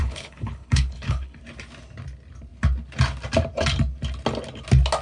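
Irregular clicks and taps of small die-cast toy cars being handled and set down on a hard tabletop, with a quieter stretch in the middle and a busier patch of clicks in the last couple of seconds.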